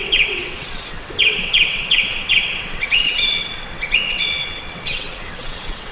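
Woodland birdsong from several birds: a run of short falling chirps repeated two or three times a second, mixed with higher hissing notes and a few rising whistles.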